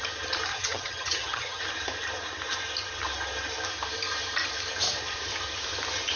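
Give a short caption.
Tiny kitten suckling milk from a nursing bottle, with small wet clicks and smacks coming irregularly over a low steady hum.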